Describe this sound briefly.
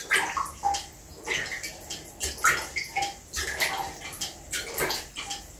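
Plunger being worked in a blocked toilet bowl full of water: repeated short splashes and sloshing.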